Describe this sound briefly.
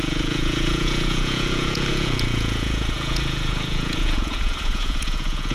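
Enduro motorcycle engine running on a rocky trail, revving up and down with the throttle, with heavy low rumble on the microphone. A few sharp knocks and rattles come from the bike riding over stones.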